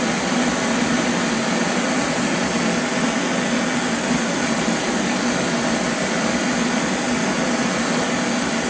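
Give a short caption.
Hand-held gas torch burning with a steady rushing hiss, its flame played on a cast-iron oil pump to heat it.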